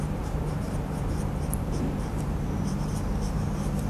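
A pen writing on paper: many short, faint scratchy strokes, over a steady low hum.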